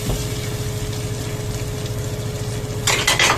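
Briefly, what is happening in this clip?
Onion and masala frying in a kadai, with a wooden spatula stirring and knocking against the pan a few times.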